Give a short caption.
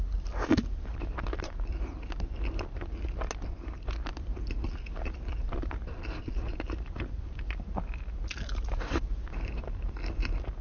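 Close-miked chewing and biting of soft cheese rice-flour cake topped with cream, with occasional sharp clicks and a steady low hum underneath.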